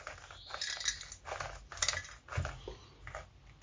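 Oracle Bone Script 3x3 puzzle cube being turned hard to test corner cutting: a string of light clicks and clatters as the layers turn, with the internal springs audible, then one sharp, loud clack just before the end.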